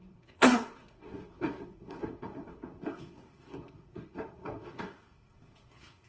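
Wooden parts of a double-hung sash window being handled and worked loose: a sharp crack about half a second in, then irregular wooden knocks and clatter for about four seconds.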